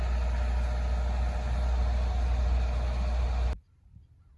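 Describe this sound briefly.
Sailboat's inboard engine running steadily under way, a constant low rumble.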